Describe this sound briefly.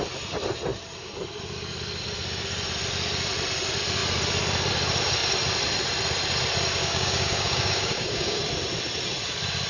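John Deere 285 lawn tractor engine running steadily.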